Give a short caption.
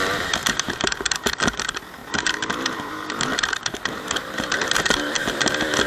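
Honda CR250's single-cylinder two-stroke engine revving up and down over and over as the dirt bike is ridden, with many sharp knocks and rattles throughout.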